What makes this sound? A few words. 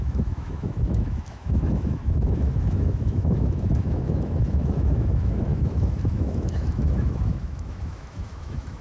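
wind noise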